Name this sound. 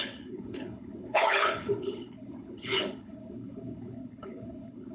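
spatula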